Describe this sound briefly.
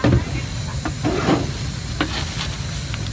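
Thin plastic bag crinkling and rustling, with short clicks of food and utensils being handled as an order is bagged, over a steady low hum of street traffic.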